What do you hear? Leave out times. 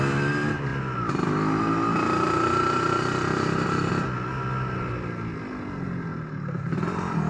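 Yamaha RXZ two-stroke single-cylinder motorcycle engine being ridden, its revs rising and falling several times as the throttle is opened and closed.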